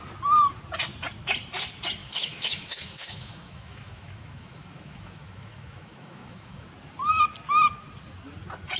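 Baby macaque crying for its mother: three short arched coos, then a run of about ten quick shrill screeches growing louder. After a pause come two more coos and another run of shrill screeches near the end.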